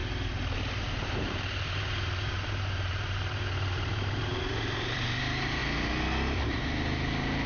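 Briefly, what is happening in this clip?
Motorcycle engine running while riding, with wind and road noise.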